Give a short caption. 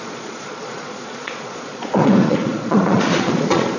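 Pool balls clacking on a coin-operated pool table.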